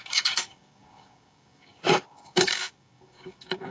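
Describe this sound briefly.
Plastic LEGO bricks handled on a tabletop: irregular clicks as pieces are pressed together and set down, with scratchy rubbing of plastic.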